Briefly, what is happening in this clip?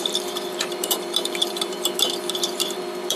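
Metal spoon stirring a liquid gelatin mixture in a glass saucepan, clinking and tapping against the glass many times in quick, irregular clicks, over a faint steady hum.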